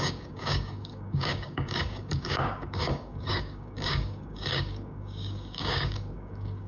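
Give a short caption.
Kitchen knife chopping a red onion finely on a wooden cutting board.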